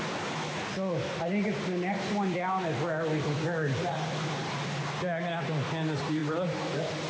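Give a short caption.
Water flowing and splashing through a concrete storm-drain tunnel: a steady rushing hiss.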